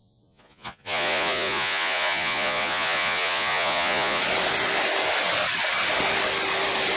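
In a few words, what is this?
vacuum cleaner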